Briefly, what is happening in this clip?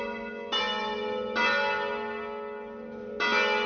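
Two swinging church bells, tuned A3 and B3, ringing a festive peal.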